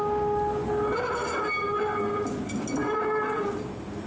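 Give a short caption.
PCC streetcar passing with a low rumble.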